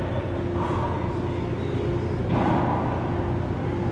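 A man breathing hard through his nose, two sharp breaths about a second and a half apart as he psyches up for a box jump, over a steady low hum from the gym.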